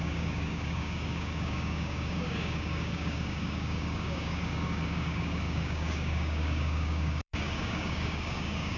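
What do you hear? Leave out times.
Heavy diesel engine running steadily at one speed, a low drone.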